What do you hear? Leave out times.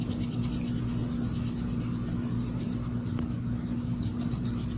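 Soft scratching of a drawing tool on paper as a picture is coloured in by hand, over a steady low hum.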